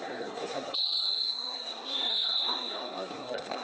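Referee's whistle blown twice: a sharp high blast about a second in, then a second, slightly lower blast just after two seconds. This is the signal to start the wrestling bout. Spectator chatter continues underneath.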